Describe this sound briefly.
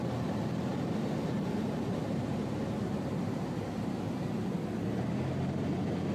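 Cessna 150's engine and propeller heard from inside the cockpit, a steady drone with airflow noise on final approach.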